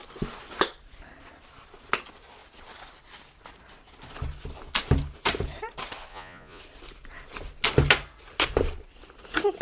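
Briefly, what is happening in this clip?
Handling noises of unwrapping a new handbag: scattered clicks and rustles as the protective wrapping is picked off its handle.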